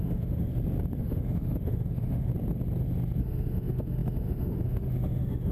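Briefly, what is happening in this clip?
Indian motorcycle's V-twin engine running at a steady cruise with heavy wind buffeting on the microphone.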